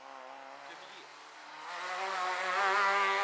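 Rally car engine on a tarmac stage, approaching and growing louder from about one and a half seconds in, its note held fairly steady and loudest near the end.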